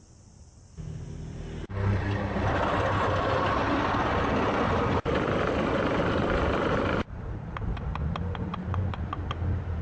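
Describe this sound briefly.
Electric band saw.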